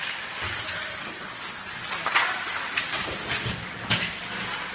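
Ice hockey play on the rink: sticks and puck clacking and skates scraping on the ice, several sharp knocks over a steady haze of rink noise, the loudest about two and four seconds in.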